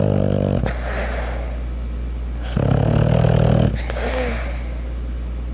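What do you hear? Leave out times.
Cocker spaniel snoring in its sleep.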